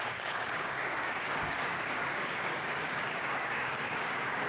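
Audience applauding, breaking out all at once and then keeping up at an even level.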